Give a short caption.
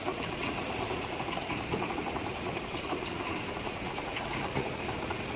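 Blister packing machine running: a steady mechanical clatter made up of many small rapid clicks.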